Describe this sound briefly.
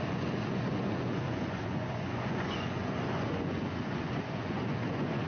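Motorcycle running steadily at road speed, with wind rushing over the helmet-mounted action camera's microphone.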